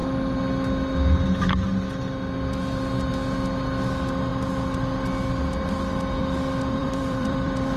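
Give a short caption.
CNC machining centre running with a constant whine as an HPX solid carbide drill cuts through holes in a 4140 steel plate.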